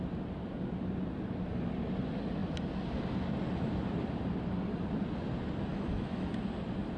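Freight train cars rolling past in a steady low rumble, with two brief sharp clicks.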